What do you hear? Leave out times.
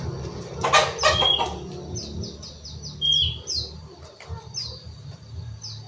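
Caged sooty-headed bulbul singing: varied chirps and warbled phrases, broken by sharp loud calls.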